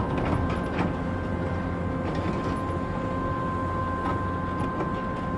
berlin, sonnenallee: aufgegebenes fimengelände - A100 - bauabschnitt 16 / federal motorway 100 - construction section 16: demolition of a logistics company
excavator with mounted jackhammer demolishes building elements, echo of the jackhammer, distant drone of a fog cannon, noise of different excavators
february 18, 2014